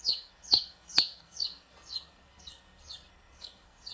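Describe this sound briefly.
Baby chick peeping.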